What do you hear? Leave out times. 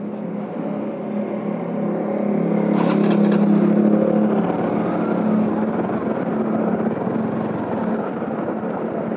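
Motorcycle engine running as the bike pulls away and rides along a street.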